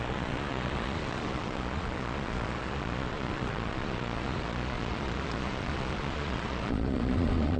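Wind rushing over the camera microphone with road noise from a Honda Transalp 600 motorcycle on the move. About six and a half seconds in, it turns into a louder, steady hum from the bike's V-twin engine.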